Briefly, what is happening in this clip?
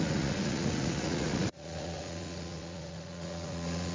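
Motorised bangka outrigger boat's engine running steadily at cruising speed, with water and wind rushing past the hull.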